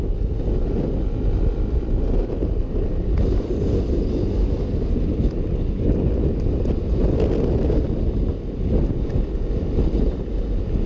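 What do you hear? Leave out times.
Wind buffeting the camera microphone on a Yamaha NMAX scooter riding at speed, a steady low rushing.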